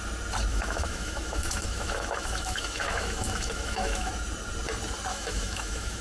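Sliced vegetable pieces pushed by hand off a ceramic plate into a stainless steel pot of water: irregular small plops and splashes, with light taps and scrapes of the pieces and fingers against the plate and the pot rim.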